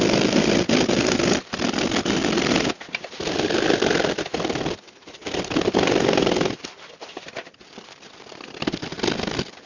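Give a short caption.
Drywall saw cutting through double-layer plasterboard: a few faint scratches as the blade works in at the corner.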